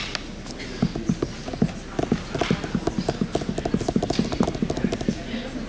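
A quick run of low knocks or taps, starting about a second in, getting faster and stopping shortly before the end, over a faint murmur of voices.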